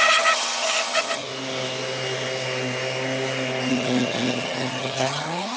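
Electric orbital sander running with its pad rubbing on the old paint of a steel compressor tank. About a second in, the hum drops to a lower pitch, and near the end its pitch rises steeply.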